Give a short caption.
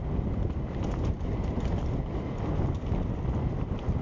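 Mountain bike ridden fast down a dirt forest trail: a steady rumble of wind on a helmet-mounted camera's microphone and tyres on dirt, with constant clattering from the bike's chain and frame over roots and bumps.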